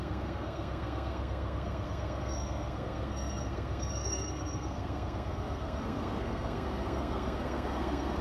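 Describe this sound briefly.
Class 43 HST diesel power car running steadily while the train stands at the platform: a constant low rumble.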